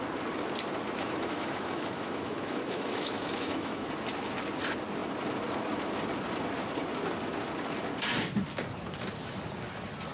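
Steady hiss of outdoor street background noise, with a few faint ticks and a sudden louder swoosh about eight seconds in.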